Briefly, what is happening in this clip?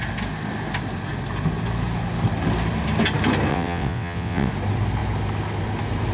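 Modified Jeep Wrangler's engine running at low revs as it crawls slowly over boulders, with scattered sharp clicks and knocks from the rig working over the rock.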